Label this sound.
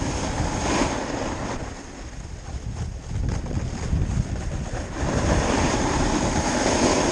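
wind noise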